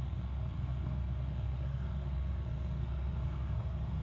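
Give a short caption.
Steady low rumble.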